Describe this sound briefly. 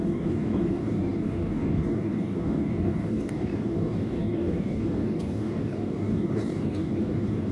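Boeing 737-800 cabin noise while taxiing: a steady low rumble from the CFM56-7B engines at taxi power and the rolling airframe, heard from inside the cabin.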